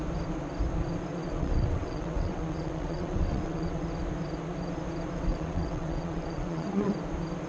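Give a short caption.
Honey bees buzzing at the hive entrance: a steady hum, with a few bees flying close past now and then. Gusty wind rumbles on the microphone underneath.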